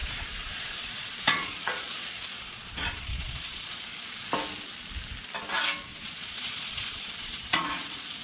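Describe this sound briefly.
Food sizzling on a hot Blackstone flat-top griddle, with a metal spatula scraping and tapping against the steel plate many times as it turns and spreads the food.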